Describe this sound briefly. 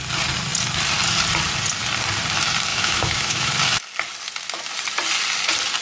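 Onions, cornflour gravy and fried chicken pieces sizzling in a nonstick frying pan while a wooden spatula stirs and scrapes through them, with occasional knocks of the spatula on the pan. The cornflour slurry is cooking down into a thick, sticky gravy.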